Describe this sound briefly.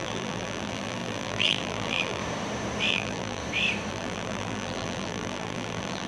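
Outdoor nature ambience: small birds chirping over a steady hiss with a continuous high-pitched tone.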